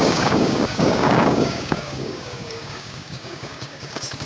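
Small motor scooter running as it is ridden slowly, with a loud rushing noise for the first second and a half, then quieter with a steady low engine pulse.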